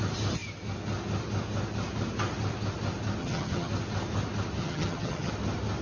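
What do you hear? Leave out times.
High-speed automatic plastic T-shirt bag making machine running, its sealing and punching station cycling in a regular rhythmic pulse.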